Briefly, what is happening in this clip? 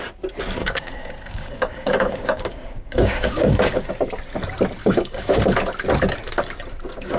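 Hands working in a yacht's bilge, fitting the depth-sounder transducer back into its through-hull housing: irregular clicks, knocks and rustles of plastic and cable.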